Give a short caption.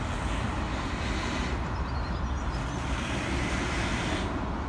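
Freight train of covered hopper wagons rolling away along the track: a low rumble of wheels on rails that slowly fades.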